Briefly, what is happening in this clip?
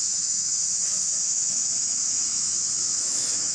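Cicadas droning in a loud, steady, high-pitched chorus that does not let up.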